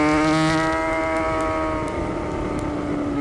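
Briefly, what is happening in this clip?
Kawasaki Ninja ZX-6R inline-four sport bike with an aftermarket exhaust, ridden in traffic.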